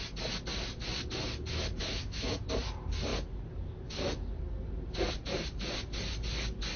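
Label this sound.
spray gun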